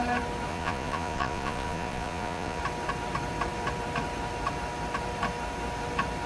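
USB external 3.5-inch HD floppy drive accessing a diskette: its head steps in a regular run of short ticks, about four a second, over a steady faint whine.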